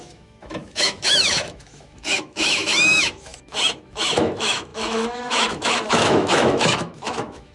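Cordless drill-driver with a Phillips bit driving screws back into the dryer's door hinge, running in several short bursts with its motor whine rising and falling.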